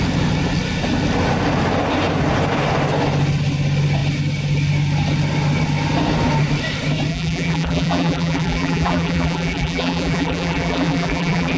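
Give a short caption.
Diesel railcar running steadily under way, its engine giving a constant low hum over the rolling noise of wheels on track.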